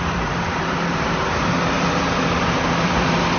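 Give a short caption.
Engines running and traffic noise.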